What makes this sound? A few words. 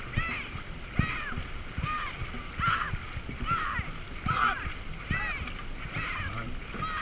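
goose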